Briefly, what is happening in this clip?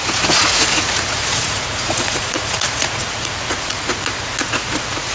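Guinea pig chewing dry hay.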